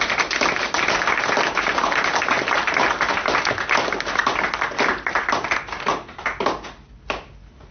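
Audience applauding, thinning out to a few last scattered claps near the end.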